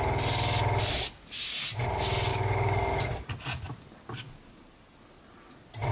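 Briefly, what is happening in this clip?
Airbrush spraying paint in short bursts of hiss as the trigger is pressed and released, over the steady hum of its air compressor.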